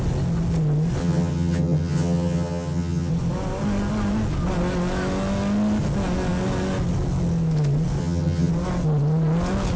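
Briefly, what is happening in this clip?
Peugeot 205 GTI rally car's four-cylinder engine, heard from inside the cabin, revving hard and pulling through the gears, its pitch rising and falling again and again.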